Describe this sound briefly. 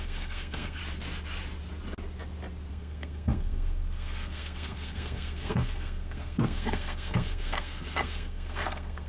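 Soft cloth buffing Howard Feed-N-Wax off the wooden cabinet of a Majestic 5A455 radio, in spells of quick back-and-forth rubbing strokes, with a few light knocks against the wood.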